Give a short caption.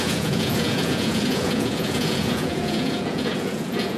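Ship-to-shore container gantry crane running.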